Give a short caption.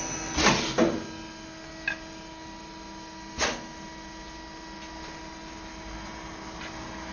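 MC2036B automatic wood lathe running with a steady hum while its form tools turn a wooden bat or handle blank.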